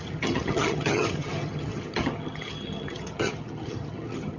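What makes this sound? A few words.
spatula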